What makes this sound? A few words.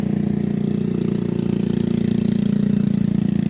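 go-kart engine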